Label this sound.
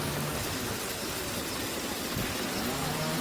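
ambient noise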